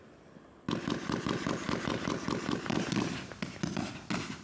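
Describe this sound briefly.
A 40-shot, 500-gram consumer fireworks cake firing aerial shells.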